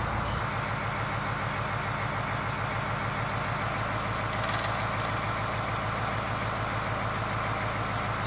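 International D190 eight-cylinder diesel engine of a 1987 International S1700 semi truck running steadily, with an even, rapid beat.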